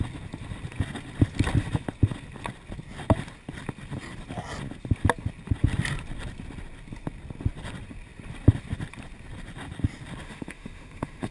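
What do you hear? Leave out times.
Mountain bike riding fast over a bumpy dirt trail: the bike and its mounted camera knock and rattle irregularly over the rumble of the tyres on the dirt.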